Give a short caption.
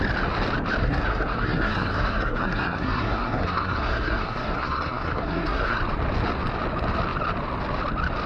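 Steady rush of wind over the camera microphone mixed with the hum of 700x45c tyres rolling on a concrete road at about 19 mph.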